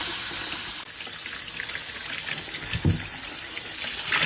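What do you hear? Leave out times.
Water running from a kitchen tap into a sink, its rush getting louder and softer a few times as the flow changes. A few sharp knocks sound against it, one just before the water starts and a couple more while it runs.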